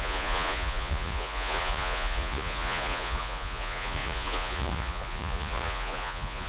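Wind buffeting the microphone with a low rumble, over a steady wash of small waves on the shore.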